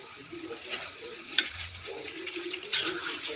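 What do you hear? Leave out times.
Batata vadas deep-frying in hot oil in an iron kadhai: a steady sizzle of frying batter.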